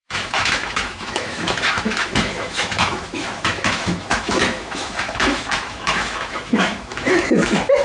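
Cocker spaniel whimpering, with short whines clustered near the end, over quick rustling and scuffing.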